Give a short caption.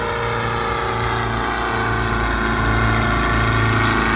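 Engine and propeller drone of an 80% scale Fokker D.VII replica biplane in flight.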